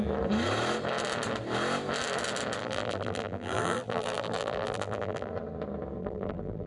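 A pickup truck's engine revved about four times through a newly fitted exhaust pipe, each rev climbing and dropping back, then settling lower and fading toward the end.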